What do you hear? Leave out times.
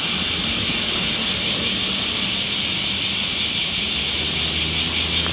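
A steady, high-pitched, finely pulsing chorus of small calling animals.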